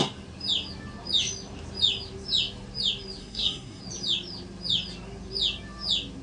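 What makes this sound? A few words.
bird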